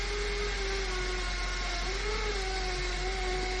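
A man's voice holding one long, steady note, wavering slightly about halfway through, over a faint steady whine and hum.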